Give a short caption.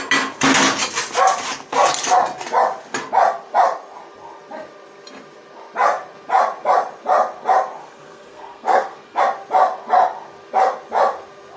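A dog barking over and over.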